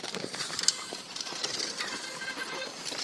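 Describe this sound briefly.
Downhill mountain bikes riding down a dirt trail past close by: tyres crunching and skidding on loose dirt.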